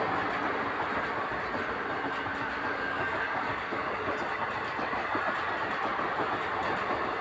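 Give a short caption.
Passenger train coaches running past on the adjacent track.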